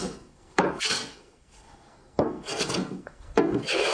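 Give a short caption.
Hand plane strokes on a wooden board, about six passes, each a shearing swish that starts sharply and fades. These are the last passes planing the board face down to the marking gauge line, to bring it to thickness.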